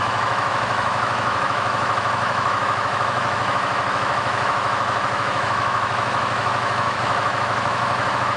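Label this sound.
motorcycle engine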